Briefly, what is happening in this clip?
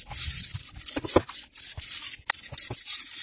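Stiff brush scrubbing a metal power steering pump bracket in a parts-washer tank of solvent, in quick irregular scratchy strokes.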